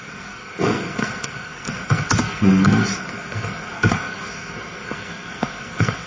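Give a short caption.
Computer keyboard keystrokes as a search query is typed, coming in irregular clicks and short runs with pauses between them.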